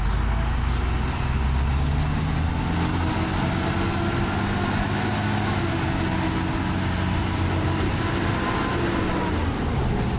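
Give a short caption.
Automated side-loader garbage truck's diesel engine revving up and holding high, with a thin high whine above it.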